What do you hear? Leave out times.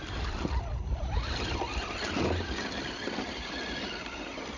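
Electric drive motors and gearboxes of scale RC 4x4 crawler trucks whining, the pitch rising and falling with the throttle as the wheels spin through mud and slush.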